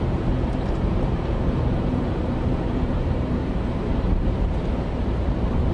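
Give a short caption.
Car interior noise while driving: a steady engine hum and road noise heard from inside the cabin.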